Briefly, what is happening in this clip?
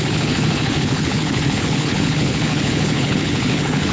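42-inch band sawmill ripping a teak log: a loud, steady machine drone with a low hum. A thin high whine rides over it for most of the cut.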